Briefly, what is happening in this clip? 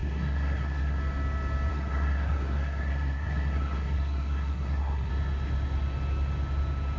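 Steady drone of a small aircraft in flight, heard from inside the cabin. A strong, constant deep hum runs under several steady high whining tones.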